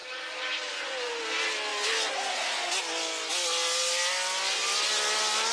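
Ferrari 312T2 Formula One car's flat-twelve engine running hard at racing revs. Its note dips and climbs again several times through the bends and grows louder towards the end.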